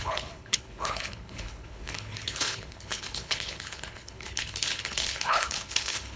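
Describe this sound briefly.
Plastic packaging crinkling and rustling as it is handled and opened, with many small irregular crackles.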